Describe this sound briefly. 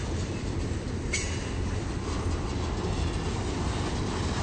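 Union Pacific freight train of autorack cars rolling past close by: a steady heavy rumble of wheels on rail, broken by a few sharp clanks.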